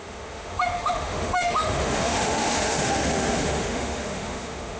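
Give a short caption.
Electric train approaching and passing through a station, with two short horn blasts just before it is closest.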